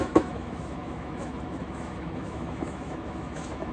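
Cardboard shipping case being handled: two quick knocks from the flaps or box walls, a fraction of a second apart, just after the start, then only faint handling noise as hands reach inside.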